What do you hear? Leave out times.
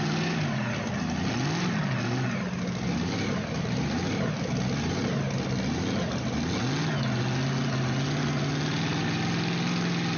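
Pulling vehicle's engine running hard at high revs, its pitch rising and falling.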